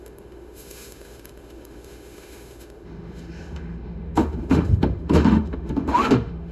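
Condiment bottles knocking and clinking against a refrigerator door shelf as they are pulled out: a handful of sharp knocks over about two seconds, starting about four seconds in.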